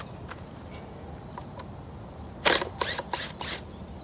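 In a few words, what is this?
cordless drill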